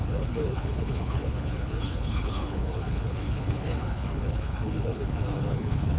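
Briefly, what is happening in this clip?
Steady low rumble of a coach bus's engine and road noise, heard from inside the cabin as it drives through city traffic, with faint voices in the background.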